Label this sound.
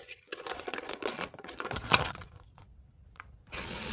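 LEGO bricks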